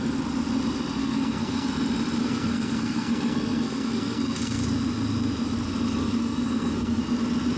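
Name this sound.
water pump motor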